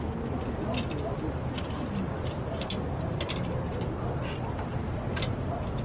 In a street from the high part of Valparaiso, on top of the hill, a dog barking, some others answering far away. Light voices of neighbors and light wind.
Recorded by a MS Setup Schoeps CCM41+CCM8
In a Cinela Leonard Windscreen
Sound Devices 302 Mixer and Zoom H1 Recorder
Sound Reference: 151202ZOOM0008
GPS location isn't exact.